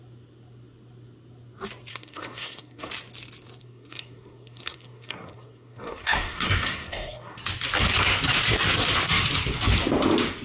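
Dog tugging on a plush turtle toy held by a hand: the toy's fabric rustling and crinkling. Scattered short rustles at first, then loud, dense rustling from about five and a half seconds in that eases off near the end.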